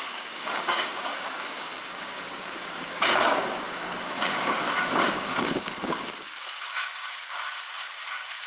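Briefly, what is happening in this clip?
Concrete silo wall being crunched by a long-reach excavator's demolition crusher jaws, with broken concrete and rubble crackling and clattering down in a steady hiss-like rush.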